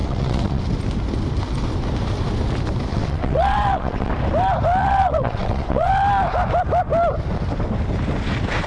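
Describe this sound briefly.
Wind buffeting the microphone of a body-mounted camera on a skier running fast down a groomed ski trail, a loud, dense rush throughout.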